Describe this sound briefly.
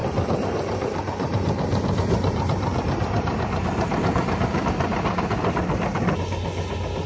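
Caterpillar D7E diesel-electric bulldozer running steadily while it pushes soil with its blade: an even engine tone under a steady hiss.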